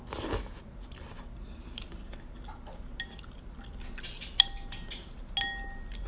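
Noodles slurped into the mouth in two quick noisy draws, then, from about two seconds in, chopsticks and a spoon knocking and scraping in the noodle bowl: a string of light clinks that each ring briefly.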